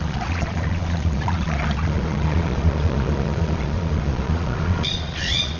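Birds calling: faint chirps in the first couple of seconds, then a brief burst of sharp, sweeping calls about five seconds in, over a low steady rumble.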